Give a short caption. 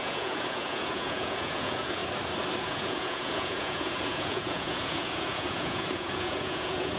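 Miniature live-steam locomotive standing at rest with steam hissing steadily, without any chuffing.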